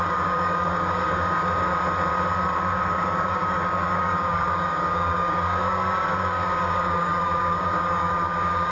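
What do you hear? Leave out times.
Multirotor drone's electric motors and propellers whining steadily in flight, picked up by its onboard camera: a high whine that wavers slightly in pitch, over a steady low hum.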